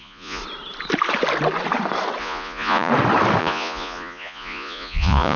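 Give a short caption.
Paddle strokes from a stand-up paddleboard.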